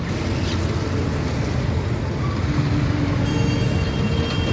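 Road traffic crossing at a railway level crossing: auto-rickshaw and motorcycle engines running in a steady low rumble. A thin high steady whine joins about three and a half seconds in.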